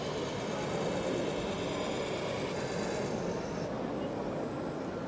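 Steady din of voices mixed with the running of radio-controlled model trucks, a constant blend of chatter and motor noise.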